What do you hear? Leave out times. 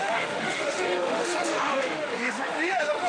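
Crowd of rugby spectators talking and shouting over one another.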